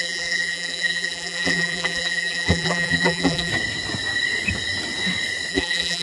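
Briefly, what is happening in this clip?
Night insects chirring steadily in a constant high drone.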